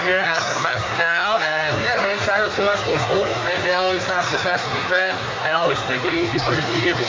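Indoor basketball gym ambience: basketballs bouncing on the hardwood court amid steady, overlapping crowd chatter.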